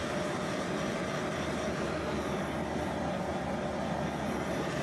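Handheld gas torch hissing steadily as its blue flame heats a seized nut on an old cast-iron brake master cylinder held in a vise. It starts with a sharp click and cuts off suddenly at the end.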